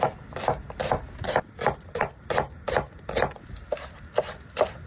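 Chef's knife chopping onion and then green onions on a plastic cutting board: a steady run of sharp knife strikes on the board, about two to three a second.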